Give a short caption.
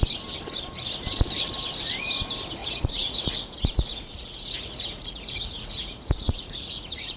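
Continuous chorus of small garden birds chirping and twittering rapidly, with scattered light taps and clicks.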